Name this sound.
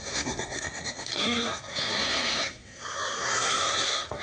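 breathing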